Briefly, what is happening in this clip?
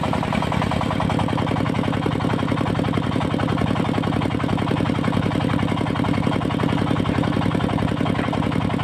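Diesel-driven mobile circular sawmill running steadily, its large blade ripping a teak log lengthwise into a square post over an even engine rhythm.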